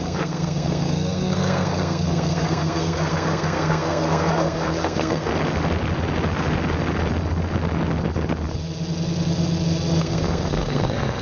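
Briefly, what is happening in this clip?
Quadcopter drone's electric motors and propellers running with a steady buzzing hum, recorded from the GoPro on the drone itself.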